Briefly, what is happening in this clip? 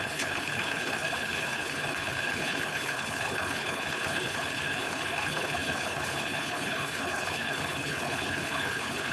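Vargo Triad titanium alcohol stove burning steadily under a pot of water heating toward the boil: an even, unbroken rumbling hiss.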